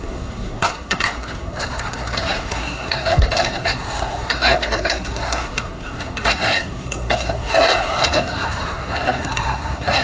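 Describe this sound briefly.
Flathead screwdriver pushing the pins out of a sheet metal brake's handle: irregular metal clinks and scraping as the pins come loose and knock together in the hand, with a few dull knocks.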